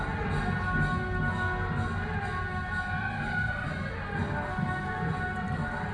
Chongjian St., Tamsui Dist., New Taipei City - Walking in the old alley
Walking in the old alley, temple fair
New Taipei City, Taiwan